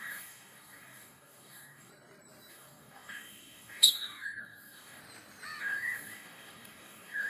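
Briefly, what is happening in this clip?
A bird calling over steady outdoor background noise.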